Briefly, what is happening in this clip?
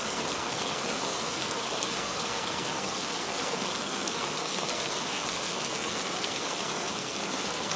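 Steady recorded rain, an even hiss of drops with no rise or fall, used as the background layer of a subliminal audio track.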